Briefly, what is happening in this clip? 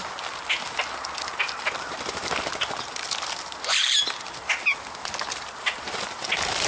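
Blue jays foraging on the ground: many short, sharp ticks and taps as they peck and hop in dry wood chips, with a few harsh, honking calls.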